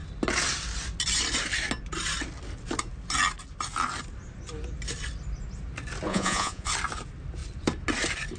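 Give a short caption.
Steel trowel scraping and scooping wet concrete mix, with irregular scrapes and sharp clinks of metal against the block mould.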